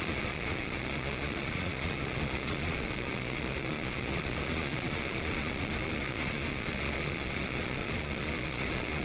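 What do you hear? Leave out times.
Helicopter in flight: a steady, unvarying rushing noise of engine, rotor and passing air.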